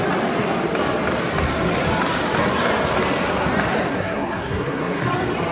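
Indistinct chatter of many people echoing in a large hall, with a few scattered light thumps.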